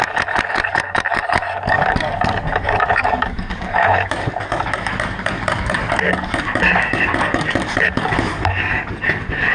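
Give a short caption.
Paintball markers firing during a game.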